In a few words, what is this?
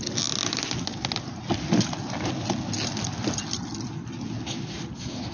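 dog leash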